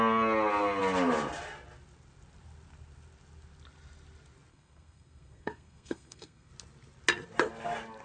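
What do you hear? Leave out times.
A cow mooing.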